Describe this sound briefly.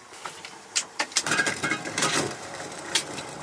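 Haines Hunter 680 boat under way on light chop: sharp knocks from the hull slapping small waves over a steady wash of water and wind.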